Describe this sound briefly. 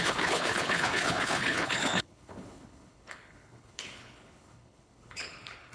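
A plastic drink bottle shaken hard.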